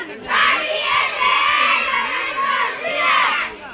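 A troupe of schoolgirls shouting together in unison: one loud, drawn-out group yell that starts about half a second in and lasts about three seconds.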